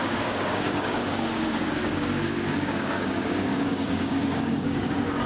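Several dirt-track street stock race cars running at racing speed, their engines a steady, even drone of overlapping engine notes.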